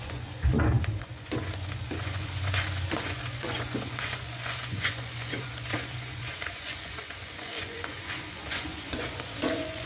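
Wooden spatula scraping and clicking against a metal wok as diced boiled pork lung is stir-fried, over a light sizzle. Two louder thumps about half a second and half a second in.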